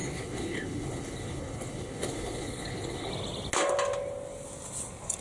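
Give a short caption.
Metal garden rake working through lumpy dug soil with a low scraping rustle.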